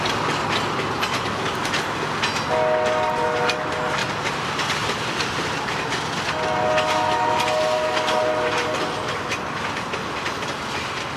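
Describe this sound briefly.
Log-laden freight cars rolling past with steady wheel and rail clatter.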